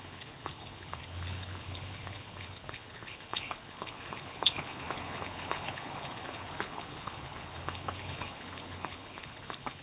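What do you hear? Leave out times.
A cat faintly lapping liquid cat soup from a saucer.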